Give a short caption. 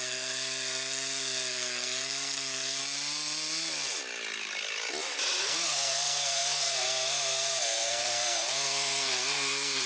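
Chainsaw with a freshly dressed bar running at full throttle and cutting slabs off a log, the engine held steady under load.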